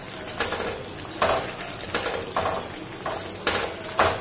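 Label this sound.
stirring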